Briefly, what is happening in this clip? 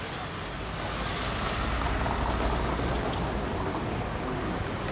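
Street traffic noise.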